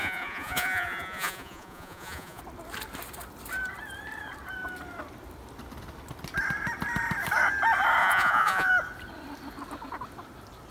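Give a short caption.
Asil Hamlin gamecocks crowing: about five separate crows, some near and some farther off.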